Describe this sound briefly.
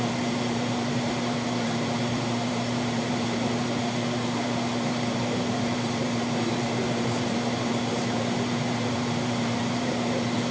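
Microwave oven running: a steady hum with the rushing noise of its cooling fan, unchanged throughout.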